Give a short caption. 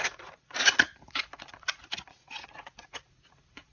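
A cardboard toy box and its packaging being opened by hand: scattered clicks, scrapes and tearing.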